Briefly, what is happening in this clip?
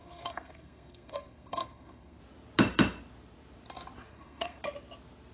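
Silicone spatula scraping thick condensed soup out of a metal can into a glass bowl: scattered faint clicks and taps.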